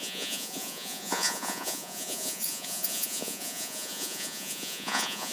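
A steel serving spoon scooping and scraping cooked rice in a stainless steel pot, with a few light clinks of metal on metal, the clearest about one and a half seconds in and near the end.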